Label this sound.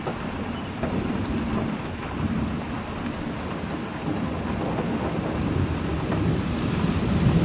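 rain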